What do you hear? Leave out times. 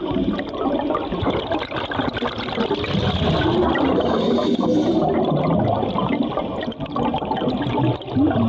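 Underwater bubbling and gurgling from scuba divers' exhaled air.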